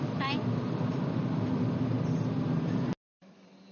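Steady low rumble of a car's cabin noise, with a brief high falling sound about half a second in. The rumble cuts off suddenly just after three seconds, leaving a faint steady hum.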